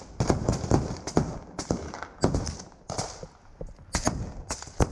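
Running footsteps on rubble-strewn ground, heard close-up from the runner, with a sharp footfall about every third of a second.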